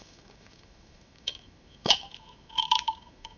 Sound effects > Objects / House appliances
Unsatisfying Beer Bottle Uncorking
Opening a bottle of Mönchshof Naturtrüb`s Alkoholfrei. Haters will say it's because it's alcohol free. I'll try to remember recording the next one to prove them wrong. Zoom H2n MS recording.
Beer, beer-bottle, beer-bottle-opening, Bottle, closure, disappointing, disappointment, dissatisfying, fail, failed, mishap, open, opening, opening-a-beer-bottle, swing-stopper, uncork, Uncorking, unfortunate, Unsatisfying